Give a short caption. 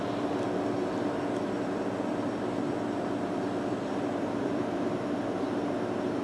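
Steady background hum of room noise, holding a few constant low tones, with nothing else standing out.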